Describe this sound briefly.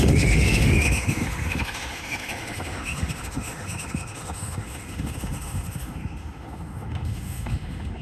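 Electric motor of a SkyRC SR5 1/4-scale RC dirt bike whining as it revs, its rear tyre throwing loose dirt.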